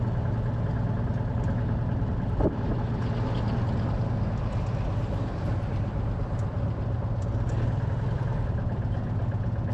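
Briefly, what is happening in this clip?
A small Citroën car's engine running steadily as it drives along, with road noise.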